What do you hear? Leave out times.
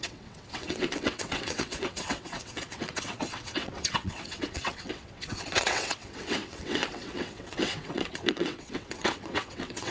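Crunching and crackling of packed coarse crushed ice being bitten, chewed and broken apart by hand, in a dense, irregular run of crisp crunches.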